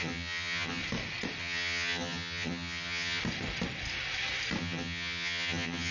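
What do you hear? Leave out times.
Fireworks display heard through a phone's microphone.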